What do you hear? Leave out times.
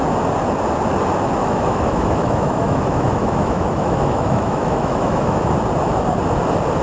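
Rough storm sea breaking against a harbour breakwater, with gusting wind on the microphone: a loud, steady rushing noise.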